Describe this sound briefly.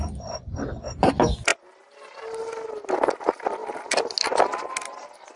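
Light clicks and taps of a small brass block being handled and set down on a wooden tabletop.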